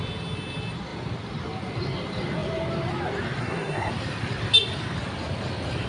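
Street traffic: small motorcycle engines running steadily as scooters pass close by, with people's voices in the background. A brief sharp click or beep sounds about four and a half seconds in.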